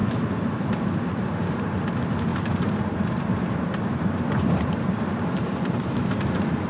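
Steady city traffic and road noise heard from inside a moving taxi, with faint scattered clicks and knocks over it.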